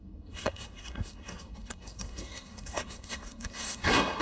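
Smith & Wesson 686 .357 Magnum revolver fired twice in quick succession near the end, the shots about a third of a second apart. Before them come a few seconds of rustling and small clicks as the revolver is drawn one-handed from a stiff leather holster.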